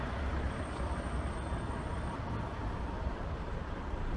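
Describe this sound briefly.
City road traffic passing steadily, cars and heavier vehicles, with a continuous low rumble.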